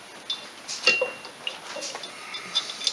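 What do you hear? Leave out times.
Scattered metallic clicks and taps, some ringing briefly, as a Polaris 500 ATV's cylinder head is worked into place on the engine by hand.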